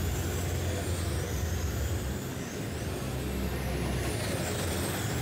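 Electric RC touring cars racing on an indoor carpet track, their motors giving a faint high whine that rises and falls as the cars accelerate and pass, over a steady low hum in the hall.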